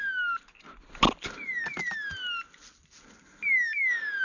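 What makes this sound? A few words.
dog beeper collar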